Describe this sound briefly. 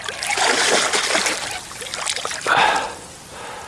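Hooked largemouth bass splashing at the water's surface beside a canoe in several irregular bursts.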